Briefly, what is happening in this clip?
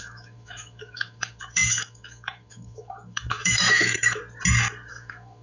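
Close-up eating sounds: chewing crisp lettuce leaves and a metal fork clicking against the plate. These come as scattered small clicks and a few louder crunches.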